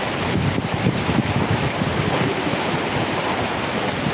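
Steady rushing hiss of rain and flowing floodwater, with wind buffeting the microphone.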